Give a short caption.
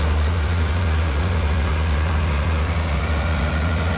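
Heavy diesel engine of earthmoving machinery running steadily with a deep hum.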